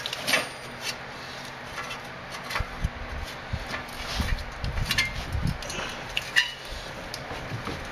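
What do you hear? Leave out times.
Hands handling metal parts at a Jeep's front steering knuckle, fitting the hub and axle assembly into it: scattered metal clicks and knocks with rubbing.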